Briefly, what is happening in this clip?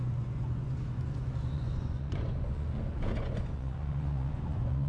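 City street traffic: a steady low rumble of vehicles.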